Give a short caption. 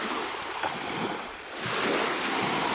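Small waves of the Aegean Sea washing up a pebble beach.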